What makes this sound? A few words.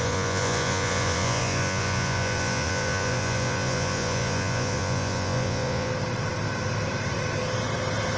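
water truck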